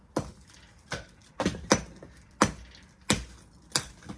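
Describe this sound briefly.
An old brick wall being knocked apart by hand.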